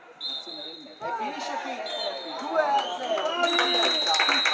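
Referee's pea whistle blown three times, the third blast the longest: the traditional triple whistle that ends the match. Players' shouts go on throughout, and hand clapping starts about three and a half seconds in.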